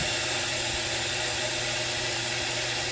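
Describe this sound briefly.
Steady fan whir from a Bambu Lab X1 Carbon 3D printer, an even hiss over a low hum.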